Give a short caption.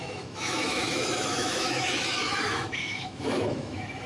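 CNC oscillating knife cutting and grooving a 9 mm polyester fibre acoustic board: a steady rasping buzz of the vibrating blade working through the felt.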